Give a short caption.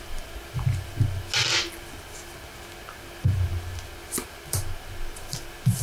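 Trading cards and game tokens being handled on a tabletop.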